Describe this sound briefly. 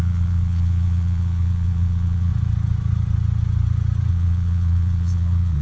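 Toyota Celica GTS's 1.8-litre four-cylinder engine idling through an Invidia cat-back exhaust: a steady, even low rumble.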